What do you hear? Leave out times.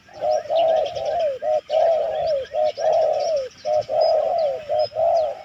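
Spotted doves cooing.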